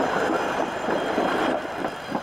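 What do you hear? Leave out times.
Electric tram passing close by on the track: the rumble of its wheels on the rails builds to a peak.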